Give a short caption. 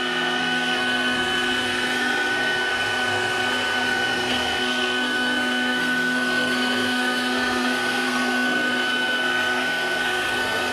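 Spindle motor of a 4-axis CNC router running at constant speed while its bit carves a block of foam: a steady whine made of several fixed tones over a noisy hiss.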